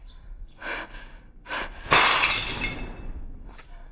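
A pottery jar smashing on the ground about halfway through, a sudden loud crash of breaking crockery that dies away over about a second, after a couple of shorter sounds.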